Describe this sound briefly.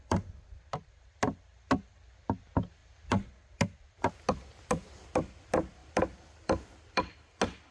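Repeated knocking.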